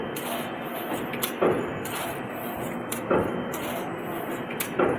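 Heavy rapier wire mesh loom running, a loud knock about every second and a half as the reed beats each weft wire into the mesh, over a steady mechanical running noise with lighter clicks between the knocks.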